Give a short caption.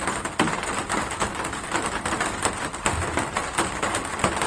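Steady rain with a dense patter of individual raindrops ticking. It keeps an even level throughout.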